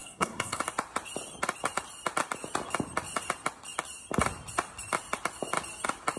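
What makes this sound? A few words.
fireworks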